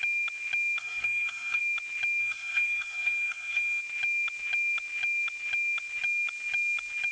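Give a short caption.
NOAA 19 weather satellite's APT picture signal at 137.1 MHz, received on an RTL-SDR and played as demodulated audio.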